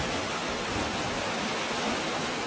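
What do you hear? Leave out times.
Sea surf surging through a narrow rocky gully: a steady rush of churning water that swells and eases slowly.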